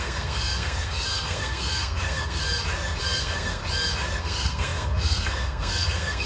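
Radio-control servos on a model autogyro's rotor head whining in short, evenly repeated strokes, about two a second, each rising briefly in pitch and then holding, as the head is tilted back and forth from the transmitter sticks.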